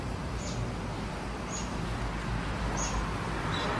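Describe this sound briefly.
Small birds chirping outdoors.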